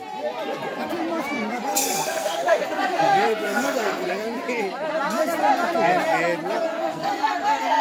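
Crowd chatter: many people talking at once in overlapping voices, at a steady moderate level.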